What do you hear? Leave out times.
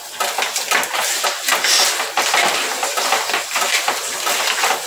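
Water running from a kitchen tap and splashing in a steel sink while hands work pieces of chicken in a plastic bowl, with frequent small knocks and clatter.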